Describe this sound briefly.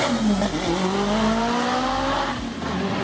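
Drag-racing cars launching off the line and accelerating down the strip, their engines revving up in rising sweeps through the gears, with tyres squealing.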